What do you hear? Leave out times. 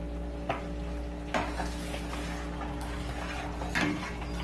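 A metal spoon stirs red chile sauce as it fries in a stainless steel pan. The spoon scrapes and gives several sharp clinks against the pan over a steady sizzle and low hum.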